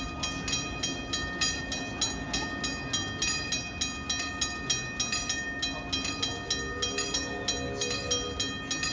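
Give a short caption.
Railroad grade-crossing bell ringing continuously with rapid, even strikes, the crossing's warning that a train is passing.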